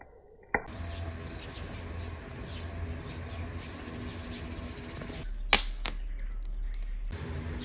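Garden songbirds chirping and calling in short scattered notes over a faint outdoor background. There is a sharp click about half a second in, and two more sharp clicks close together about five and a half seconds in.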